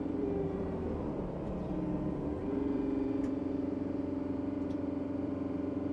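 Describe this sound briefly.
Kubota M4D-071 tractor's diesel engine running steadily under pulling load.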